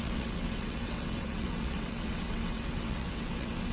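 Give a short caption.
Large oil-field flare burning associated gas: a steady, even rushing noise with a low steady hum through it.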